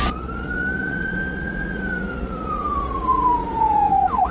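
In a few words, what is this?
police siren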